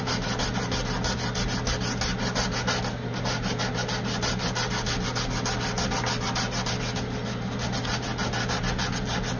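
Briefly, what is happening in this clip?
Hand-sanding a small carved wooden fishing lure body with a sanding sponge.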